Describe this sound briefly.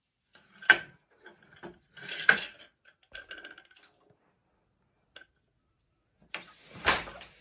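Wooden four-harness floor loom being worked: clacks and knocks from the boat shuttle, beater and frame as weft is laid in.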